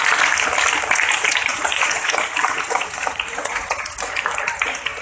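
A small group of people clapping, loudest at the start and thinning out toward the end.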